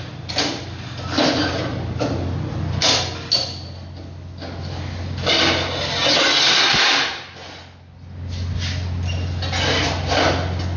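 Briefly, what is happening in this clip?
Manual rail tile cutter in use on ceramic tile.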